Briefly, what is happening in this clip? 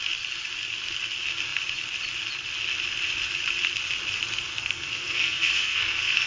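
Bicycle rolling fast along a dirt and gravel trail: steady tyre and drivetrain noise with a hissing buzz, and scattered clicks and rattles as the bike goes over bumps.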